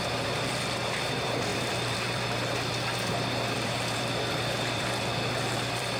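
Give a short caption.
Rotifer-culture water running steadily from a hose into a nested mesh filter bag, over a constant motor hum.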